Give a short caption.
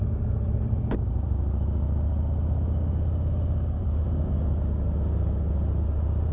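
Harley-Davidson Dyna V-twin engine running steadily at low speed through a Bassani Road Rage 3 exhaust.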